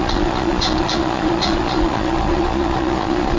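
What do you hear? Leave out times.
Steady low electrical hum with background hiss.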